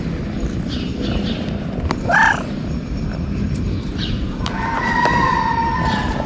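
A domestic cat purring while it is stroked, with one short meow about two and a half seconds in. A steady high tone from an unclear source runs through the second half.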